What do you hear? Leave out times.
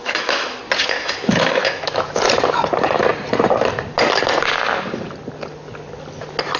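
A dog working a Trixie Flip Board treat puzzle with nose and paws: hard plastic lids flipping, cones knocking and the board scraping, in irregular bursts of clicks and clacks.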